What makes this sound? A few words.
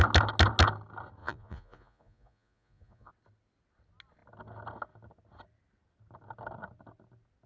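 paintball marker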